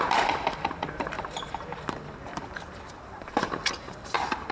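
Frontenis rally: sharp smacks of the rubber ball off the players' strung rackets, the fronton wall and the floor. A quick cluster of hits comes at the start, then single smacks about two seconds in and twice more near the end.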